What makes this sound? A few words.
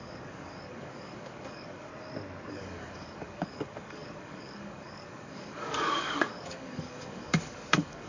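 sand patting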